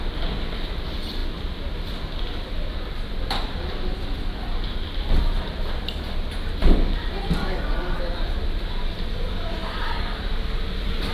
THSR Yunlin Station, Huwei Township - Close the door
Close the door, Traffic sound, Outside the station, Very much docked vehicles
31 January, 11:03